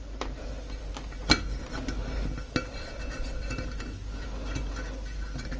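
Thin dogwood twigs clicking and scraping against a glass vase as they are fed in and bent around its inside; a few light clicks, the sharpest about one and a half seconds in.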